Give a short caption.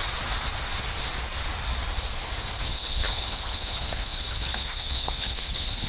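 Night chorus of crickets with bell crickets (suzumushi) singing: a steady, high-pitched ringing that goes on without a break, over a faint low rumble.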